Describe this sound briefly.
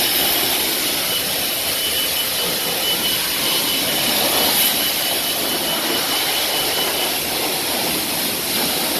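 High-pressure spray wand of a coin-operated self-service car wash blasting water onto a car's body: a steady hiss of spray.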